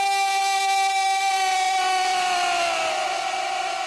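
A man's voice over the PA holding one long, high note, the drawn-out end of a recited line, sliding slightly lower after about two and a half seconds.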